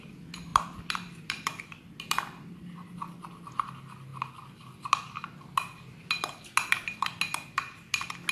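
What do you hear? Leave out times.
Metal teaspoon stirring a thick cocoa mix in a drinking glass, clinking irregularly against the glass.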